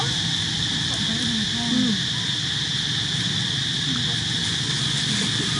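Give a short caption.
Steady, high-pitched drone of an insect chorus, with a few faint, short sliding calls underneath.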